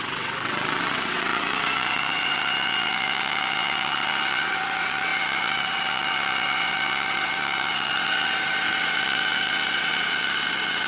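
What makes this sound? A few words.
petrol engine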